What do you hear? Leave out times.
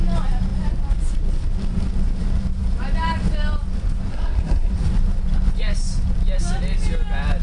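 Bus engine and road rumble heard from inside the passenger cabin, a loud steady low drone, with passengers' voices chattering over it on and off.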